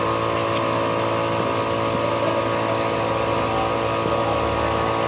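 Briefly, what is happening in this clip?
Steady electrical hum of running workshop machinery, holding several fixed tones at an even level, with a few faint clicks of metal being handled.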